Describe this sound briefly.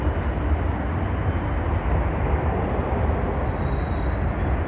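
Freight train passing.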